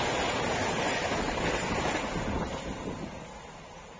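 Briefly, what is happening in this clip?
Express train of LHB passenger coaches passing close by at speed: a loud, steady rush of wheels on rail with wind buffeting the microphone.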